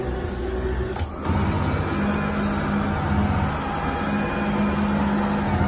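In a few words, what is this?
robot vacuum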